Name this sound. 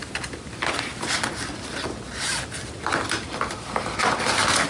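paper money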